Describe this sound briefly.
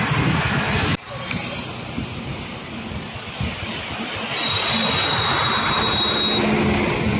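Outdoor road-traffic noise with no clear tone.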